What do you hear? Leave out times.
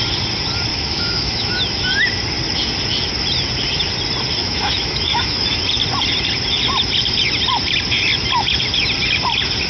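Bush ambience: a steady, high-pitched insect trill with birds chirping over it. The chirping comes in two busier bouts, and one bird gives a series of short, rising whistles.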